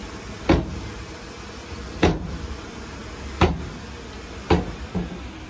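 Earthmoving machinery running with a steady low rumble, broken by four loud sharp bangs spaced a second or so apart and a fainter fifth just after the last.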